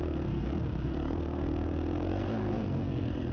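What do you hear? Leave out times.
KTM dirt bike engine running loud under way on a trail, its revs rising and falling with the throttle.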